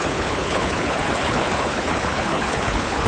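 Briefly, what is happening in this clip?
Steady rush of a fast-flowing river's current.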